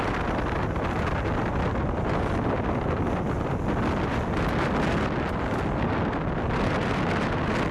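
Wind buffeting the microphone on a speedboat running at speed while towing a waterskier, over the rush of the boat and its wake. The noise comes up sharply at the very start and then stays loud and steady.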